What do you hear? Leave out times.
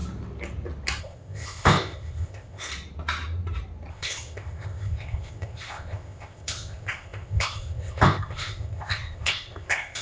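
A person eating by hand from a steel plate.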